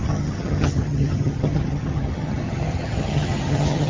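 Fireworks going off at a distance, a steady rumble of bursts mixed with wind on the microphone, with a sharp crack about half a second in. A low thump comes just before the phone swings away.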